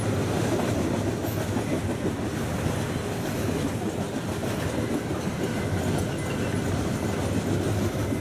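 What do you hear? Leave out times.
Freight train of steel coil cars rolling past at close range: a loud, steady rumble of cars and wheels on the rails, with a continuous rapid clatter.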